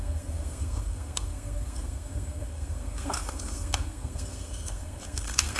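Small plastic zip bags of knife hardware being handled and shifted on a table: a few faint crinkles and light clicks over a steady low hum.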